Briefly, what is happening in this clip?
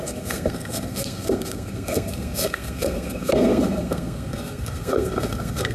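Screwdriver clicking and scraping against a screw and the ceiling fan's canopy cover as the screw is turned in.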